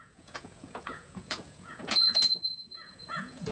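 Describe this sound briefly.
Plastic water bottles clicking and crinkling as two people drink from them fast.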